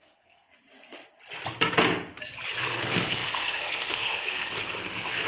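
Water running from a tap and splashing steadily onto a plate, spoon and bowl in a kitchen sink, starting a little under one and a half seconds in with a brief clatter of dishes.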